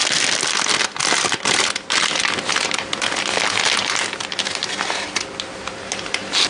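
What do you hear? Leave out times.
Clear plastic bread wrapper crinkling as it is pulled open by hand and the melon bread is taken out. A few scattered crackles come first.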